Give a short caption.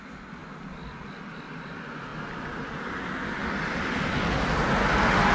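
A road vehicle passing.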